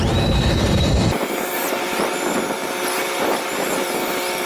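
Small electric motor whining, rising in pitch and then holding and wavering, like an electric fishing reel winding in a line, over a boat engine's steady running. The low engine rumble drops away abruptly about one and a half seconds in.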